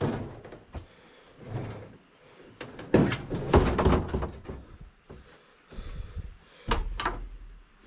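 A stiff, hard-to-open metal door of an old passenger rail car being forced, scraping and rattling in irregular bursts. The loudest stretch comes about three seconds in, and sharp knocks follow near the end.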